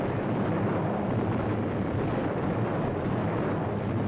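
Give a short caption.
Propeller aircraft engines droning steadily.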